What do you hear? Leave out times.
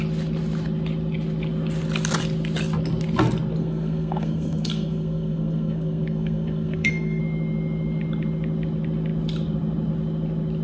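Someone eating fried chicken wings close to the microphone: scattered crunchy bites and chewing over a steady low hum.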